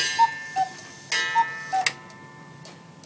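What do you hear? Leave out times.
Cuckoo clock ticking steadily.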